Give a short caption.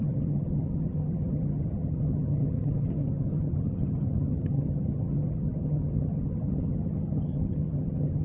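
Jet airliner cabin noise during the climb after takeoff: a loud, steady roar of the engines and rushing air, with a steady hum running through it.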